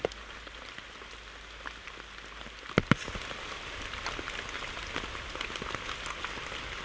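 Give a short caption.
Rain falling steadily, with many heavy drops landing close by as sharp, irregular taps.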